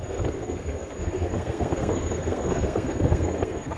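Steady rumble of a car ferry under way, with wind buffeting the microphone and water rushing past the hull.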